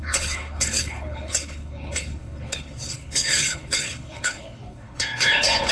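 A long metal spoon scrapes and knocks against a large steel pan, spreading a film of oil around it. Near the end the pan rings for a moment after a harder knock.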